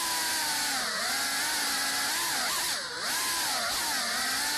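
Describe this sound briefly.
FPV racing drone's brushless motors and propellers whining, the pitch rising and falling as the throttle changes.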